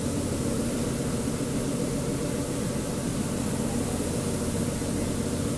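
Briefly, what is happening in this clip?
Paint spray gun hissing steadily.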